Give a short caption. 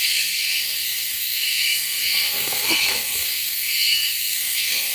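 Steady high-pitched chorus of insects, pulsing rapidly, with scattered sharp clicks and knocks.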